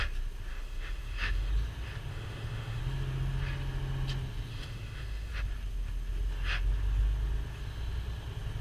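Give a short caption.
Freightliner Cascadia semi truck heard from inside the cab while driving: the diesel engine's low steady hum, its pitch stepping up and down a few times.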